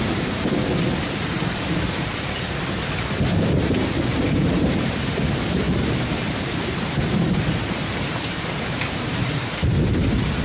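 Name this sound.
thunderstorm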